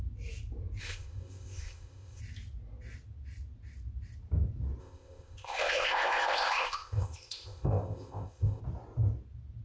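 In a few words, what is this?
safety razor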